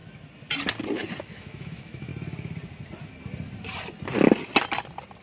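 Fish pieces being stirred into a wet spice paste in a large metal pot, with a spoon clinking and scraping against the pot in two short bursts, about half a second in and around four seconds in.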